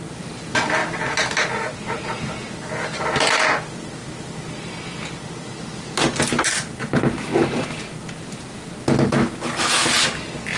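Dell Latitude 3540 laptop's plastic casing being handled and turned over on a table: a series of knocks, clicks and short scrapes, loudest a little over three seconds in and again about nine to ten seconds in.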